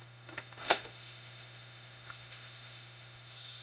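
A low steady hum, with one sharp click about a second in and a few fainter ticks.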